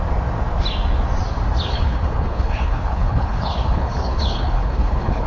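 Outdoor ambience: a steady low rumble with a small bird chirping now and then, short falling chirps scattered through.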